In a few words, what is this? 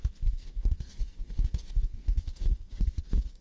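sponge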